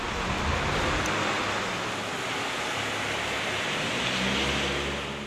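Traffic on a wet street: a steady hiss of tyres on wet pavement with a low engine hum from passing cars, the hum stronger in the second half.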